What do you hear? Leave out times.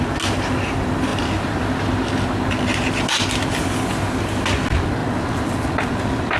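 Sharp plastic clicks and taps from a Blu-ray case and disc being handled, about six in all.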